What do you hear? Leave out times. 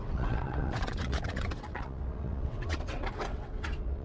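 Metal clattering and scraping: wire racks and loose scrap knocking against each other and the metal pickup bed as someone moves them and steps across it. The knocks come in irregular bunches over a steady low rumble.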